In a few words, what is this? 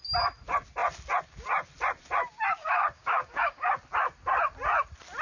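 panting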